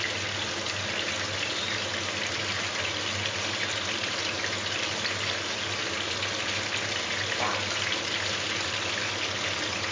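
Rabbit pieces frying in oil in a pan, a steady sizzle.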